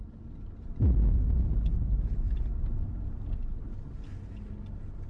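Low road and engine rumble inside a moving car's cabin. About a second in there is a sudden heavy low thump, followed by a couple of seconds of louder rumbling that slowly eases off.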